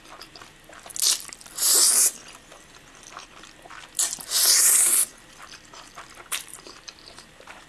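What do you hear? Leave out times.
Close-miked slurping of spicy instant noodles.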